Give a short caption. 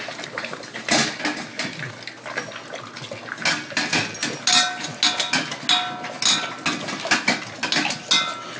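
Dogs eating raw chicken from stainless steel bowls: irregular chewing and crunching, with the metal bowls clanking and briefly ringing on their wire stand.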